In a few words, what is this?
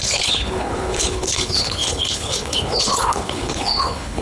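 wrapper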